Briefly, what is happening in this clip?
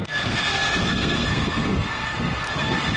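Airbus A320-232's IAE V2500 turbofan engines at takeoff power on the runway: a steady loud jet rush with a high whine, swelling slightly.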